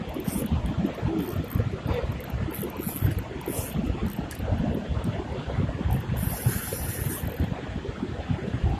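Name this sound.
wind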